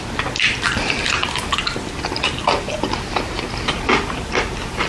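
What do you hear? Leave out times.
Close-miked chewing and biting on sauced fried chicken wings: scattered wet mouth smacks and small crunches, coming and going throughout.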